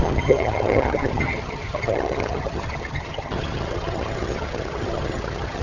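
Shallow river water running over a riffle as a faint steady rush, with small splashes of water in the first two seconds.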